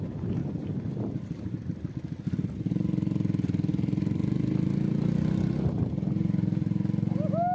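Motorcycle engine running steadily as the bike rides along a track. Near the end a loud, high tone rises in, holds for about a second and cuts off abruptly.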